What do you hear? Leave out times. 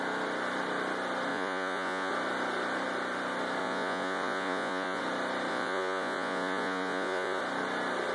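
Predator 6 hp, 173 cc vertical-shaft engine of a homemade lawnmower-engine generator running steadily under load.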